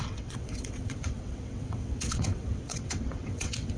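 Scattered small, sharp clicks and crackles of stiff clear vacuum-formed plastic packaging being bent and pried as a metal kit part is worked free of it.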